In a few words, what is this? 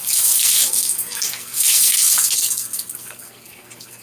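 water pouring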